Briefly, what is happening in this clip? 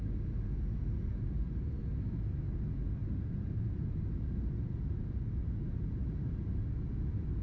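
Steady deep rumble of a Boeing 737-800's CFM56-7B turbofan engines and rushing air heard inside the passenger cabin, with faint steady whines above it.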